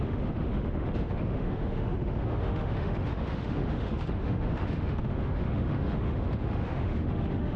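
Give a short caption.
Steady wind blasting the microphone of a Can-Am Ryker 900 three-wheeled motorcycle riding at speed, with the machine's running and road noise buried beneath it.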